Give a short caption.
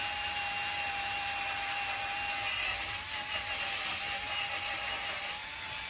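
Cordless drill spinning a wire wheel brush against a rusty exhaust pipe, scrubbing off rust and corrosion to expose any leak hole: a steady motor whine over a scraping hiss.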